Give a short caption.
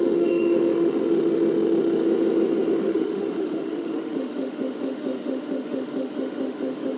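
Scale RC truck's diesel engine sound running steadily.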